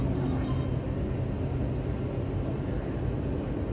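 Airbus A320neo's jet engines heard as a steady low roar as the airliner climbs away after takeoff.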